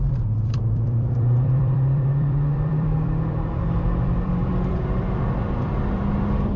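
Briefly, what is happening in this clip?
Opel Astra OPC's four-cylinder engine working hard on track.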